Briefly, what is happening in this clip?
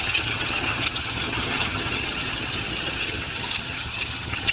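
Water sprinkling steadily from the rose of a plastic watering can onto the leaves of young seedlings.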